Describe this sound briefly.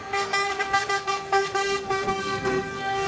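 A line of lorries driving past, engines and tyres, with horns sounding.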